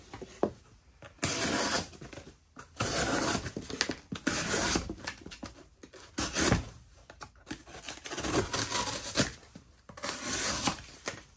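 Knife blade slicing through single-layer corrugated cardboard: a series of about five or six scraping, tearing cuts, each about a second long, with short pauses between.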